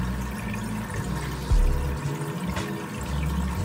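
Water pouring and trickling in an aquarium as someone works at the open top of the tank, with a couple of low thuds about one and a half seconds in and at the end.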